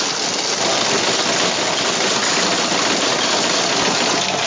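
Baker's Pacers horse-race payout machine running, its motor-driven mechanism moving the horses down the track with a steady mechanical noise.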